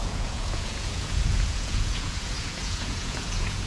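Steady outdoor noise with a low rumble about one and a half seconds in, typical of wind on a handheld camera's microphone.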